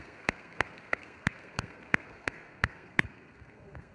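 Steady hand claps close to the microphone, about three a second, over softer audience applause that dies away. The claps stop about three seconds in.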